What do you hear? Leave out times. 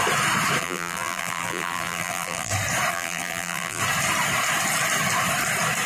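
Steady hiss of rain falling, with a few sharp knocks.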